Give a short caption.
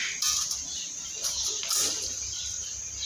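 Runs of quick, sharp clicks from a peacock's beak pecking against a small metal tin, in several clusters separated by stretches of faint background noise.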